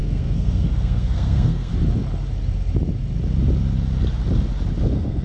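Mitsubishi Pajero off-roader's engine running under load, revs rising and falling as the 4x4 crawls through deep mud.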